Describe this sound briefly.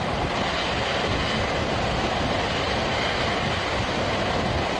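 Steady rushing of water from a dam's curtain-style spillway release: many streams pouring over the crest of a concrete arch dam, plus a side jet, plunging into the basin below. The sound is an even, unbroken wash of noise.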